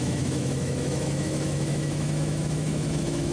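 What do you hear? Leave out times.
Volvo B7LA diesel engine of a Wright StreetCar bus heard from inside the saloon, pulling as the bus gathers speed.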